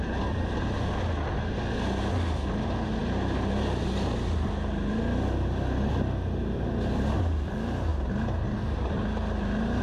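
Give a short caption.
ATV engine running while riding, its revs rising and falling again and again with the throttle.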